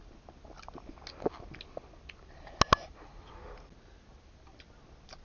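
Close-up eating sounds: children biting and chewing chunks of pineapple, with light scattered clicks and two sharp clicks in quick succession about two and a half seconds in.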